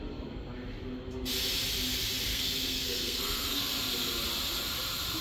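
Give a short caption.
Stopped R62 subway train's air system venting.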